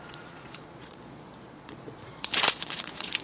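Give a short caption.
Paper-and-foil wrapper of a block of plombir ice cream crinkling as it is torn open and peeled back.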